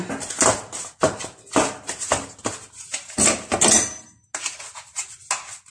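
A kitchen knife scraping and tapping around the inside edge of a thin aluminium foil cup, with the foil crinkling, as a set disc of homemade soap is worked loose. The clicks and scrapes are irregular, with a short pause about three-quarters of the way through.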